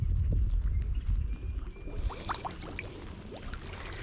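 Choppy reservoir water sloshing and lapping right at a microphone held at the surface, with a heavy low rumble in the first half and small splashes and droplet sounds about two seconds in.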